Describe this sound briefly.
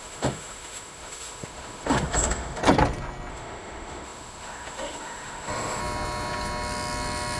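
A mobile phone buzzing on vibrate with an incoming call.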